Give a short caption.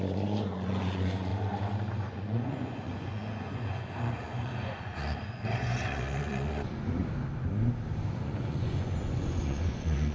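Diesel racing trucks' engines accelerating past, the pitch climbing through the gears and dropping at each shift, several times over, with the hiss of tyre spray on a wet track.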